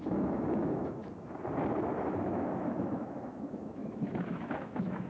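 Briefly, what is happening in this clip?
Thunder rumbling in long rolls that swell and ease.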